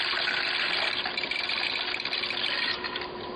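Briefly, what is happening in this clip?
Pills clattering and rattling continuously as they pour across the feed tray of a tabletop tablet/capsule counting machine, a dense stream of small clicks over the machine's steady hum.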